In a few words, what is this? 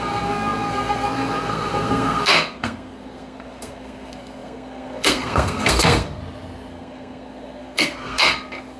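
electric winch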